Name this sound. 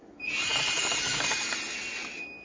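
RC skid steer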